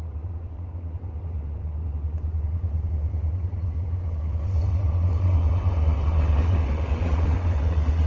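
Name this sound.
train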